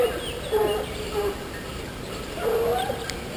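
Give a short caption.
Hounds giving tongue far off on a wild boar's trail.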